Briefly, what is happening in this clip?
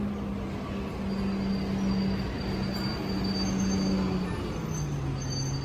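Street traffic noise, with a heavy vehicle's engine running steadily close by.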